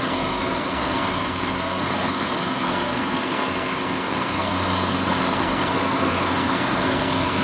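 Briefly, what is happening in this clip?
Engine-driven portable band sawmill cutting lengthwise through a very large log, the engine running steadily under load and the blade sawing continuously through the wood.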